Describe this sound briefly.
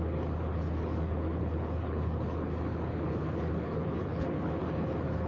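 Steady in-flight cabin noise of an Airbus A319 heard at a window seat: a constant low rumble of its IAE V2522-A5 turbofan engines and airflow.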